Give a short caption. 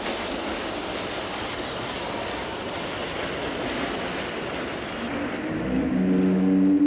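Film soundtrack: a swelling wash of hissing noise.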